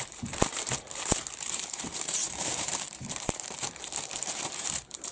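Clear plastic kit bag crinkling and rustling as a plastic model sprue is handled and slid out of it, with a few sharp clicks along the way. The crinkling stops just before the end.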